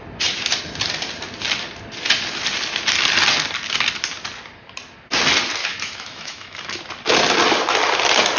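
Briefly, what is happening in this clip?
Baking parchment rustling and crinkling in repeated bursts as a loaf of raw dough on it is lifted and lowered into a pot, and the paper is pressed against the pot's sides.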